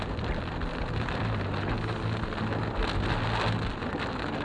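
Heavy rain falling on a car's windshield and roof, heard from inside the moving car as a steady, even rushing hiss.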